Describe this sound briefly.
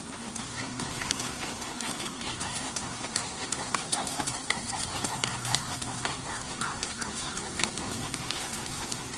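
Quarter Horse gelding's hooves on a dirt arena under a rider.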